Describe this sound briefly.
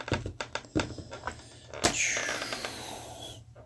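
Gloved hands handling trading cards and a plastic toploader on a play mat: a string of light clicks and taps.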